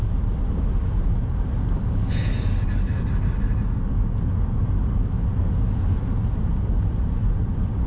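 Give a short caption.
Inside a car's cabin.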